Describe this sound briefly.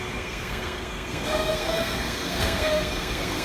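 A Semboku Rapid Railway electric commuter train pulling out of a terminus platform and rolling past.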